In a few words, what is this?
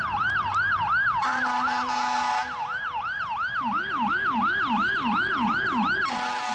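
fire engine siren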